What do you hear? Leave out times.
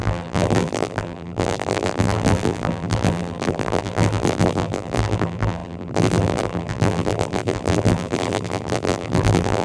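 Aerial fireworks display: a rapid, unbroken string of shell bursts and bangs, many overlapping.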